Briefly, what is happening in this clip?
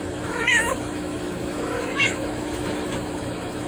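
Domestic cat meowing: four short, high meows.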